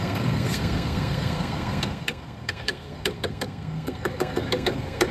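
Hammer tapping a metal hub grease cap into the centre of a front wheel hub. About two seconds in starts a quick run of about twenty sharp metallic taps, about five a second, each with a short ring. Before the taps there is a steady low rumble of vehicle noise.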